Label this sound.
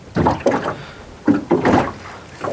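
boat hull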